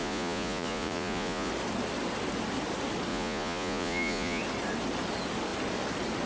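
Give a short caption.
A steady, even hiss.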